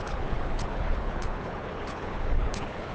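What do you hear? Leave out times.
Mountain creek rushing steadily over granite rocks.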